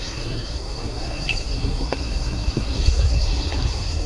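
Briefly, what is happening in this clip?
Crickets chirring in a steady high drone over a low outdoor rumble.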